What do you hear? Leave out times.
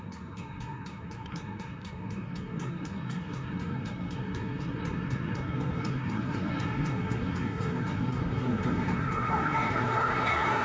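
Level-crossing bell ringing steadily while a freight train led by GE diesel locomotives (an ES44AC and an AC4400CW) approaches.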